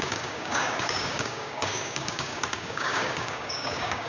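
Basketballs bouncing on a hardwood gym floor, many irregular bounces, with a few short high sneaker squeaks.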